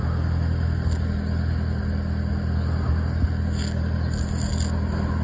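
Steady low mechanical rumble, like a vehicle engine running. A few faint, brief high-pitched sounds come about half a second in and again around three and a half to four and a half seconds in.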